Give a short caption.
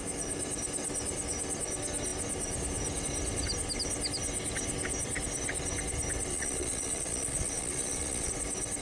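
Night insect chorus of crickets: a steady, fast, high-pitched pulsing trill.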